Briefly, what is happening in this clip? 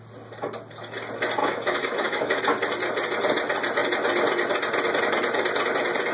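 Antique Howe Model B treadle sewing machine stitching through fabric.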